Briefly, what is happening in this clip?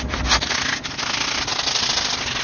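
Sandpaper rubbed by hand in rapid back-and-forth strokes over the rusty metal tube of a motorcycle engine guard, scraping off the rust, with a few short pauses.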